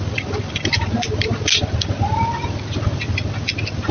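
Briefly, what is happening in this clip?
Small LED torch being taken apart by hand: scattered sharp clicks and taps of its metal and plastic parts, a handful louder than the rest.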